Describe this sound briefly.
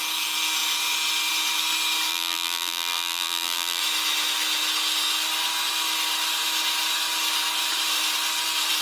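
Cordless drill running steadily at one speed, its bit reaming out the blade slot of a wooden saya to widen it for a knife that fits too tightly.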